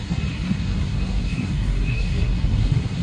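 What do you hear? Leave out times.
A steady low outdoor rumble.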